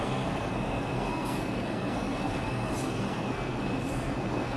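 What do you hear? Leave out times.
New York City Subway R142 train arriving and running past along the platform: a loud, steady rumble of wheels on rail.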